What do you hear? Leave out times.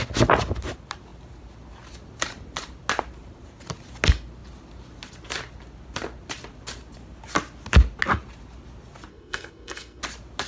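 A deck of divination cards being shuffled by hand.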